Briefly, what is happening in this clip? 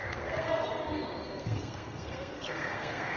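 Table tennis rallies: the ball clicking sharply off the bats and the table, many quick ticks.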